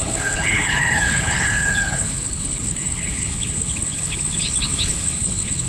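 A rooster crowing once, faint: one long call of about two seconds near the start, followed a few seconds later by a few short bird chirps.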